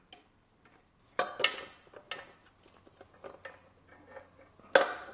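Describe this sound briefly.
Intake manifold being set onto a Subaru EJ20 engine and its bolts started by hand: a scattered series of sharp metal knocks and clinks.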